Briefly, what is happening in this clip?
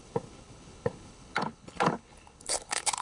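Scattered knocks and taps, like work on wood.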